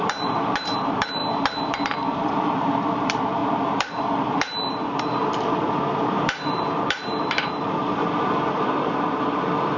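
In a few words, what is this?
hammer on anvil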